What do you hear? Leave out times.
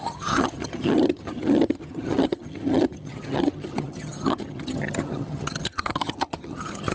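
Ice cubes being crunched, bite after bite, in quick irregular crunches.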